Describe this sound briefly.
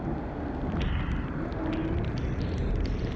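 Wind buffeting the microphone and tyres hissing on a wet road as a Weped Fold electric scooter rides through rain, with scattered sharp ticks of raindrops hitting the camera.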